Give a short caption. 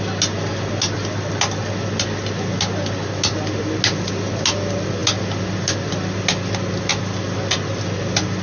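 A ball of ground beef and pork slapped from palm to palm to shape a hamburger patty and press out the air.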